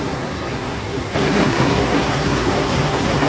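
Steady hiss of rain falling, becoming louder about a second in.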